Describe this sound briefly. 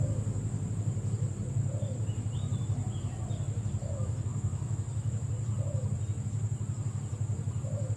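Ambient insects and birds: a steady high insect buzz over a low steady hum.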